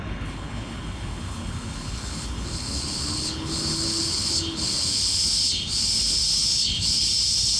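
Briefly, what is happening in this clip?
Cicada singing.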